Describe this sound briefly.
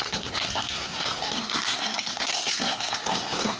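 Packaging being handled and opened by hand.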